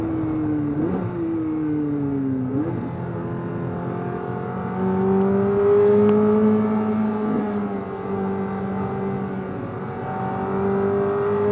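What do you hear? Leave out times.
2024 Corvette C8 Z06's 5.5-litre flat-plane-crank V8 being driven hard on track.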